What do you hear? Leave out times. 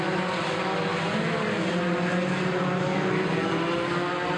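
Several race engines running hard together on track, their pitches rising and falling with throttle and gear changes without a break.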